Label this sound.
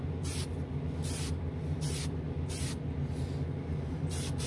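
spray can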